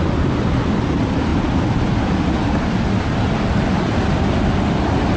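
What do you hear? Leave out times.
Steady rush of river water flowing over rocks, with a low rumble of wind buffeting the microphone.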